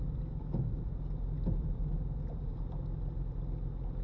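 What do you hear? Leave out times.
Steady low engine drone of an electrofishing boat under way, with a faint steady high whine above it.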